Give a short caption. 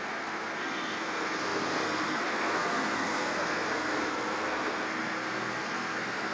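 Busy road traffic of cars and motorcycles passing below.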